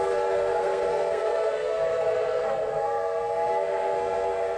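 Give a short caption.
Steam locomotive's multi-chime whistle sounding several notes together in a long blast.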